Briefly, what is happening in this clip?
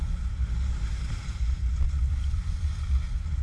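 Wind buffeting the microphone of a pole-mounted action camera as the skier runs downhill, a deep rumble that swells and eases, with a fainter hiss of skis sliding on snow.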